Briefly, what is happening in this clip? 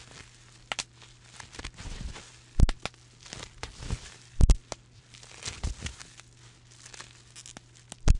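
Bubble wrap being popped by hand right at a microphone: irregular sharp pops, a handful much louder than the rest, over constant crinkling of the plastic sheet.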